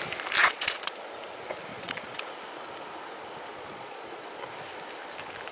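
A short splash of water about half a second in as a hand lets a tiny turtle go into a river, followed by a few small clicks. After that there is only a steady hiss of night insects.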